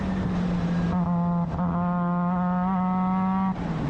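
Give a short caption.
Formula Mazda race car's rotary engine under hard acceleration, its pitch climbing slowly and steadily.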